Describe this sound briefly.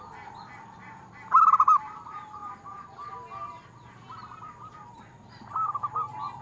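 Zebra dove (perkutut) singing.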